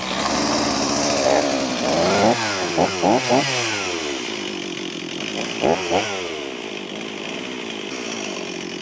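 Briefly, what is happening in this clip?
Stihl two-stroke chainsaw being pull-started cold.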